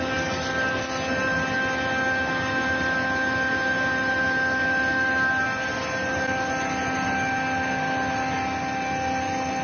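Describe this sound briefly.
Fusheng SA37 rotary screw air compressor running.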